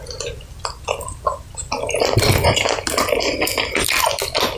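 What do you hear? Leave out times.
A person chewing pizza: wet mouth sounds with clicks and smacks, coming in bouts.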